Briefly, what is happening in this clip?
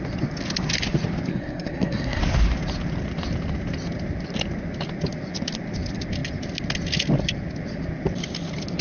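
Small hardware being handled by hand: scattered light clicks and taps of screws and 3D-printed plastic parts against a hand screwdriver and the work mat.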